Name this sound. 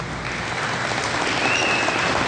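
applause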